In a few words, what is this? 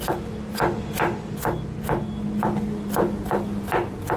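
knife chopping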